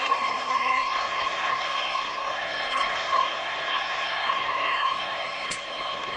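Jet engines of a Boeing B-52H Stratofortress, its eight TF33 turbofans, taxiing at low power. The sound is a steady turbine whine with one strong high tone over a hiss.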